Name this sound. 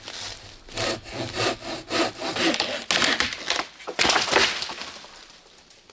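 hand saw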